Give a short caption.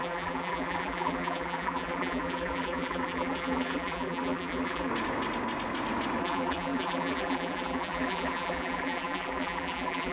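Overhauled DAF XF 95-430 inline six-cylinder diesel engine with a mechanical injection pump, running steadily at idle on a test stand with a typical diesel clatter.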